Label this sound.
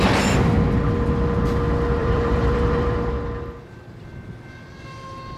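diesel locomotive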